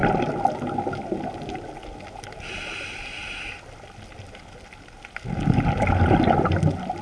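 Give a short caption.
Scuba diver breathing through a regulator underwater.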